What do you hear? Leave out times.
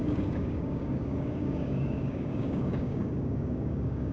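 Crawler bulldozer's diesel engine running steadily under load while its rear ripper tears through hard ground, with irregular clanks and knocks from the tracks and ripper.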